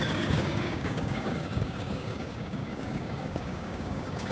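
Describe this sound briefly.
Children's battery-powered ride-on quad bike driving over paving stones.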